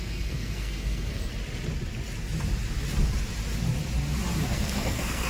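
Road noise inside a moving car on a rain-soaked road: a steady low rumble with an even hiss of tyres on wet tarmac and rain.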